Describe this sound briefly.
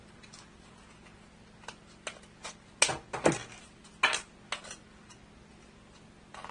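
Pliers clicking and snipping through a thin picture-frame strip: a few sharp clicks scattered through.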